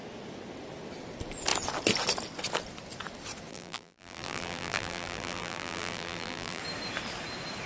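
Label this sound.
outdoor ambience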